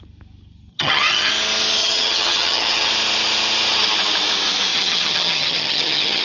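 Battery-powered electric brush cutter switched on by its trigger about a second in: the motor spins up in under a second to its single, top speed and runs on as a steady whine with its circular blade turning free, not cutting.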